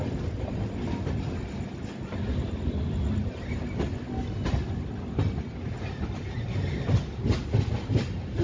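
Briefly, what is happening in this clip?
Moving passenger train running on the rails: a steady low rumble with irregular clicks and knocks of the wheels over rail joints.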